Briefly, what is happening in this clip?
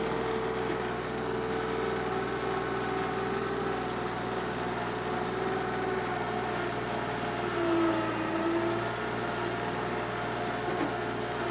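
TYM compact tractor's diesel engine running steadily at working throttle while grading.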